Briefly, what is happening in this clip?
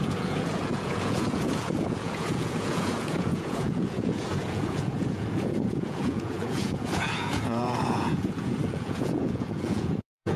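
Boat engine running steadily with a low hum, under wind and water noise.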